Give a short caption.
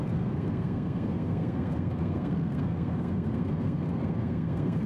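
Steady cabin noise inside an Airbus A350-900 airliner in cruise: an even, low rush of airflow and engine noise that does not change.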